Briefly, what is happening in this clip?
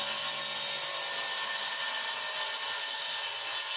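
Table saw ripping along the edge of a rough-cut board, the blade cutting steadily through the wood.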